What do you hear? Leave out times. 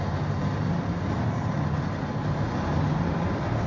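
Steady low drone from an immersive light show's sound system, a deep hum under an even wash of noise with no distinct beats or events.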